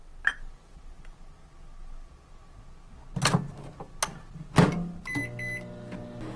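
Handling clunks, then a microwave oven door shut with a sharp knock. A few short keypad beeps follow, and the oven starts running with a steady low hum.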